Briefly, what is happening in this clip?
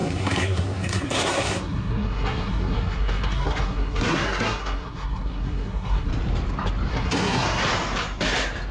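Scrap metal being thrown off a truck onto a pile: a series of clattering bangs.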